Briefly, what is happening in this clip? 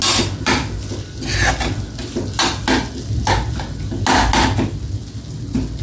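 Steel spoon scraping and clinking against a stainless-steel frying pan as a thick onion-tomato-capsicum masala is stirred, in irregular strokes, with a faint sizzle of the masala frying in melted butter.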